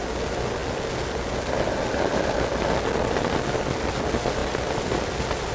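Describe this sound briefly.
Steady background noise with a low hum, no distinct sound events: room tone.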